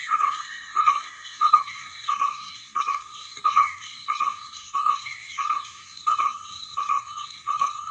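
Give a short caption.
Outdoor wildlife ambience: a steady insect drone with scattered chirps.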